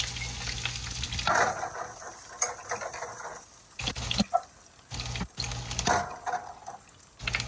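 Cabbage-and-egg Korean pancake sizzling faintly in a flat frying pan, then sharp knocks and clatter as a ceramic plate is pressed over the pan and the pan is flipped. The loudest knocks come about one and a half seconds in and about six seconds in, with a few more near the end.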